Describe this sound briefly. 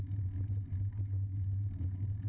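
Steady, loud low rumble of wind and tyre vibration picked up by a bicycle-seat-mounted GoPro Hero 2 during a ride, unchanging throughout.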